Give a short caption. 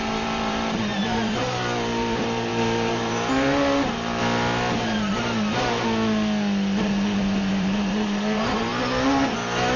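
Porsche 919 Hybrid Evo race car at full racing speed, heard from on board.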